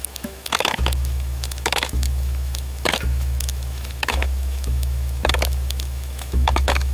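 Roasted black walnuts dropped one at a time into a birch bark container: about seven short, sharp knocks, roughly one a second.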